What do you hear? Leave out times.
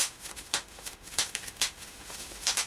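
Bubble wrap squeezed and popped by hand.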